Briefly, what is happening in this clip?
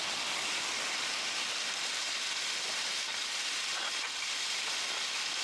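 Steel tine harrow drawn by a horse team, its tines scraping and rattling through loose crusher-run gravel in a steady hiss.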